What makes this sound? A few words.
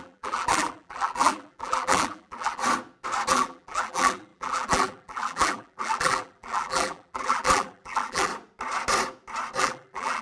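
saw file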